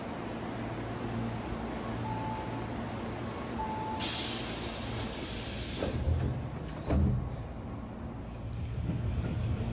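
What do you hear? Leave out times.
Tobu 8000 series electric train heard from on board as it pulls away from a station, with a low steady hum throughout. There is a short hiss.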